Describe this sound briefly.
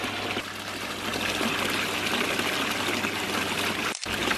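Water spilling from a stainless steel water blade into a shallow stainless steel trough, a steady splashing pour.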